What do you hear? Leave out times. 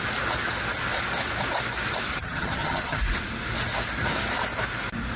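Pencil scratching on a paper sketch pad in short, irregular strokes as rough drawings are sketched.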